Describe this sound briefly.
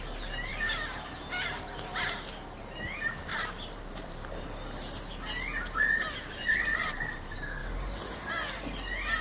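Mixed chorus of wild birds: many short chirps, whistles and calls from several species overlapping continuously, with a low steady hum underneath.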